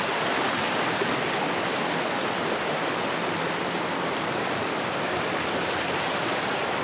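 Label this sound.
waterfall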